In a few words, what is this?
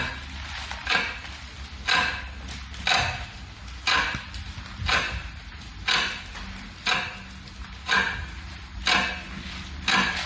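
clock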